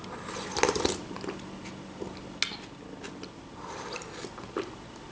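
Close mouth sounds of eating hot chicken broth off a metal spoon: sipping and chewing, with a noisy slurp about half a second in and a sharp click near the middle.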